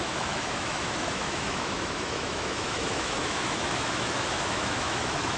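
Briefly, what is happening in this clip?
A mountain creek cascading over rocks.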